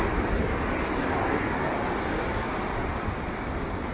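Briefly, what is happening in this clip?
Heavy surf breaking, mixed with road traffic, with wind rumbling on the microphone.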